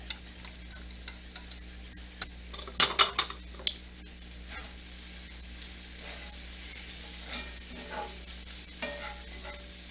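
A metal whisk clicking and scraping in a stainless saucepan of cheese sauce, with a cluster of louder metal knocks about three seconds in. From about halfway, onions sizzle steadily in oil in a cast-iron skillet as they are stirred.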